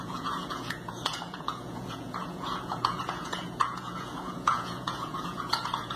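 A spoon stirring cornstarch into a little milk in a small glass cup, clinking lightly against the glass about two or three times a second.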